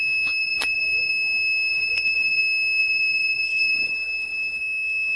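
A 5 V buzzer in a home-made solar soil-moisture alarm sounds a steady, continuous high-pitched tone, with a couple of faint handling clicks. The tone cuts off suddenly near the end, when the iron-nail probe is pushed back into moist soil and the circuit sees moisture again. The buzzer sounding signals dry soil or an open probe.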